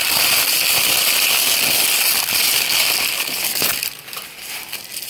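Tissue paper being unwrapped by hand, crinkling and rustling with many small crackles, then dropping to a much quieter rustle about three and a half seconds in.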